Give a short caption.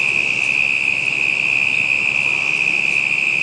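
Crickets calling in one steady, unbroken high-pitched trill.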